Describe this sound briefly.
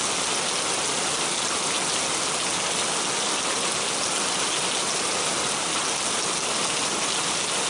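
Steady, continuous rain falling: an even hiss of many drops that holds at the same level throughout.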